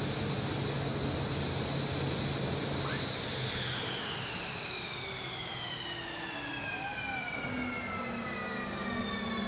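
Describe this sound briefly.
F-15C Eagle's twin Pratt & Whitney F100 turbofan engines spooling down at shutdown: a loud jet whine falling slowly in pitch.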